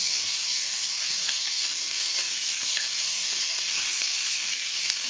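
Pieces of Iberian pork fillet frying in hot oil in a pan, a steady sizzle, as dried fruit is pushed in with a wooden spatula, with a few faint clicks and scrapes.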